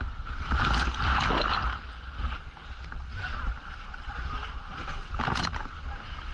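Rescue boat's engine running at sea in rough water, with waves crashing and splashing against the hull; the water surges loudest about a second in and again late.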